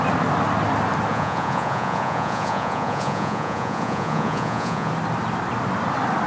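A basenji puppy running flat out around a garden, its paws pattering faintly on paving and grass. A few soft ticks come between about two and a half and four and a half seconds in, as it runs through the plants.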